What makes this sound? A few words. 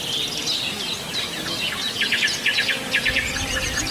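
songbird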